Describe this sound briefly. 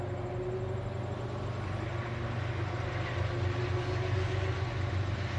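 Diesel-electric freight locomotives approaching, their engine drone growing steadily louder.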